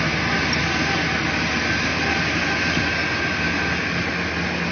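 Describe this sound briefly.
Heavy diesel earthmoving machinery running steadily.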